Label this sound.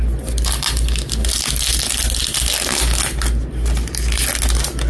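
card pack wrapper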